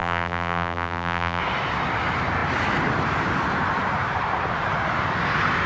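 Steady outdoor background noise: a low, even rush with no distinct events, swelling slightly in the middle and again near the end.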